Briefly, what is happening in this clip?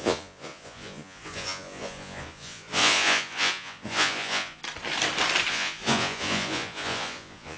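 Packaging being handled.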